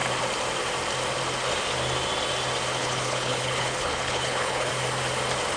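A pot of green pomfret curry simmering on the stove while a wooden spatula stirs it, over a steady low hum and even hiss.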